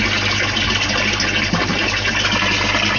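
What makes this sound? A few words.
pouring water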